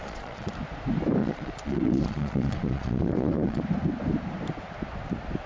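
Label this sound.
wind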